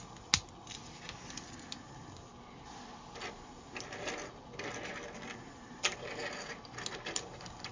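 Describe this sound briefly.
Small plastic toy building bricks clicking and snapping together as they are assembled by hand, heard as sharp scattered clicks.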